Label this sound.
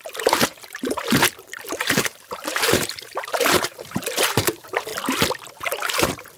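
water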